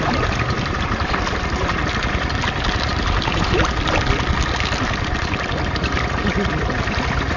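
Water splashing and trickling at a river's surface, with many small splashes from fish rising to take floating feed pellets.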